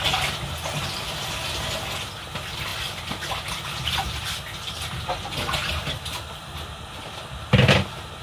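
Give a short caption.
Thick ogbono soup boiling in a metal pot on the stove, bubbling and popping irregularly.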